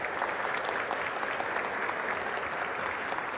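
A crowd applauding: many hands clapping together at once, steady throughout.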